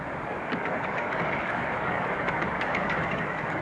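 Miniature railway train running on its track: a steady noise with a few faint light clicks.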